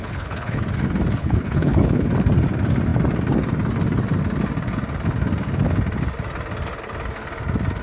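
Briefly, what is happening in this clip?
Farm tractor's diesel engine running steadily while pulling a tine cultivator through soil between crop rows, its low rumble swelling and easing a few times.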